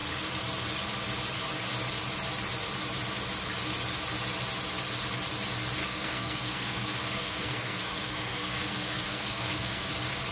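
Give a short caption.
Kitchen faucet running in a steady stream into a stainless steel sink, the water splashing over a plastic colander of seitan dough being rinsed by hand.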